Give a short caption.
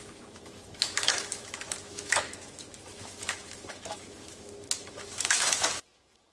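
Crunching and cracking in irregular bursts: footsteps in deep snow and dead branches snapping as a long dead pole is moved through the brush.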